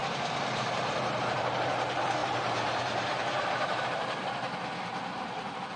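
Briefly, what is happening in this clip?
Motorized rail trolley, a flat track-workers' lorry pushed by a small motorcycle-type engine, running along the rails.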